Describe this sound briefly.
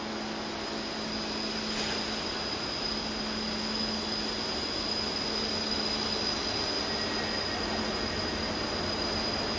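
ZSSK class 350 electric locomotive drawing a passenger train slowly into the platform.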